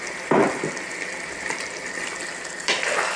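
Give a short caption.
Red curry paste and coconut milk sizzling steadily in a wok as pineapple chunks are stirred in with a wooden spatula.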